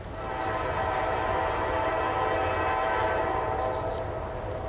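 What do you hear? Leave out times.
Freight locomotive's multi-tone air horn sounding the grade-crossing signal as the train approaches: two long blasts, a shorter one and a final long one, growing louder. A steady low rumble from the oncoming train runs underneath.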